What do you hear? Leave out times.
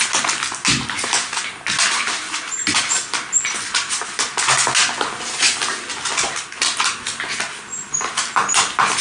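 Jack Russell Terrier puppies playing with their mother: irregular flurries of claws scrabbling, clicking and scuffling on a laminate floor and the bed.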